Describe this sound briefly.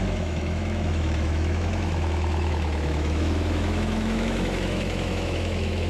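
Mitsubishi Fuso Canter truck's diesel engine running under load as the truck climbs slowly up a steep grade and passes close by. It is a steady low drone that swells a little as the truck goes past.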